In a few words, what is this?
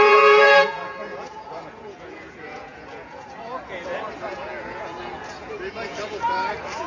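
car horn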